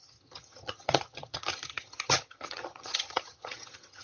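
Clear plastic parcel wrapping crinkling and crackling as it is handled and pulled open by hand, in irregular bursts with sharper crackles about a second and about two and a half seconds in.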